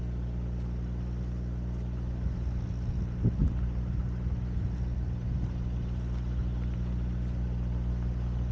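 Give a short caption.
Vehicle engine idling steadily: a low, even hum.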